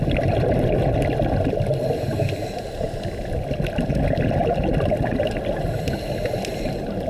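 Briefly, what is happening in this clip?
Scuba diver breathing underwater through a regulator.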